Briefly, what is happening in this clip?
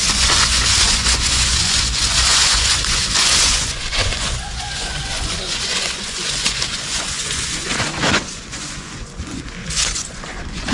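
Soft rustling and crinkling with a few sharp clicks.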